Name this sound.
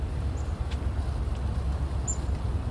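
chickadee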